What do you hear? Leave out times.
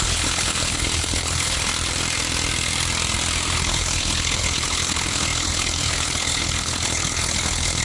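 Power impact wrench hammering as it turns the threaded rods of a coil-spring compressor on a Peugeot Partner / Citroën Berlingo front strut, compressing the coil spring.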